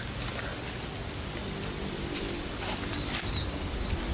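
Outdoor streamside ambience: a short high chirp repeats a few times, with a few brief rustles of someone moving through the undergrowth.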